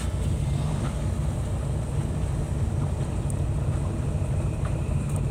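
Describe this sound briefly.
Road and engine noise heard from inside a moving car's cabin: a steady low rumble.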